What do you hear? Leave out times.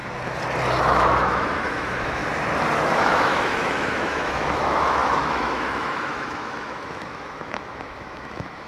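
Jet airliner's engines during a landing in heavy rain.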